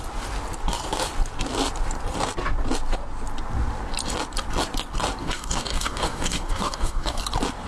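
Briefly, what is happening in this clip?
Close-miked crunching and chewing of a frozen block of matcha ice: dense, irregular crackling crunches as the ice is bitten and ground between the teeth.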